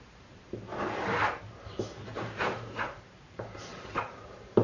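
Short rubbing and wiping strokes on a kitchen countertop, clearing excess silicone sealant from the joint between two worktop sections. A sharp knock about four and a half seconds in.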